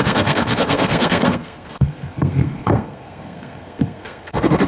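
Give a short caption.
Hand saw rasping through small wooden blocks in quick back-and-forth strokes, in several bouts broken by short pauses.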